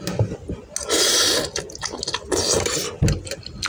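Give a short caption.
Someone eating hot instant noodles in broth.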